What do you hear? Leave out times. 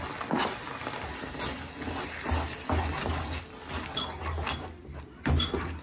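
A wooden spatula stirring and scraping a thick creamy mixture in a coated frying pan, with scattered clicks and knocks of wood against the pan over a soft, steady simmer.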